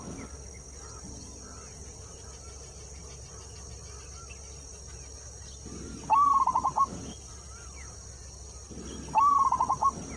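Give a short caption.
Zebra dove (perkutut) cooing.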